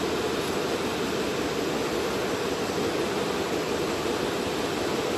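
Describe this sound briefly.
A steady, even hiss of background noise with a low hum running through it, and no shot.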